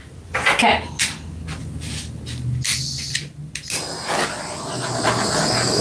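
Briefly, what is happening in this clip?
A few sharp clicks.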